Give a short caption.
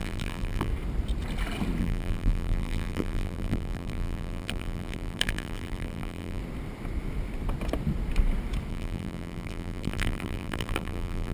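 Water lapping around a plastic sit-on-top kayak, with a handful of sharp knocks and taps on the hull while a caught sea bass is handled in the boat.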